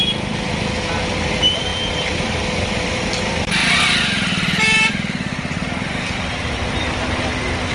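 Road traffic: vehicle engines running close by, a steady rumble, with a short horn toot about five seconds in.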